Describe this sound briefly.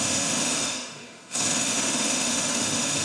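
Workshop machine driven by an electric motor, running loud and steady with a low mains hum.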